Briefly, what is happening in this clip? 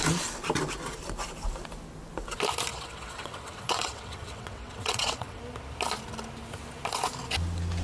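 Hand whisk clicking and scraping against a stainless steel bowl while stirring flour into egg yolks, a scatter of sharp taps. Later the taps turn fewer and softer as whipped egg whites are poured in and folded into the batter.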